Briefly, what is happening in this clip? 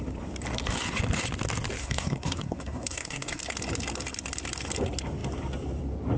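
Wind buffeting the microphone and small waves slapping against the hull of a small moored fishing boat.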